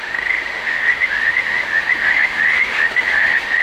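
A dense chorus of small animals calling, many short overlapping calls massed at one high pitch, steady throughout.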